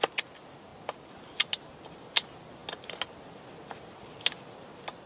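Knife point snapping off the thin slivers of wood left between closely spaced saw cuts, clearing the waste out of a notch: a dozen or so small, sharp cracks at irregular intervals.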